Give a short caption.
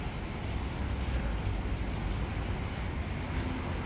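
Steady outdoor noise: wind rumbling on the microphone, over a wash of street traffic.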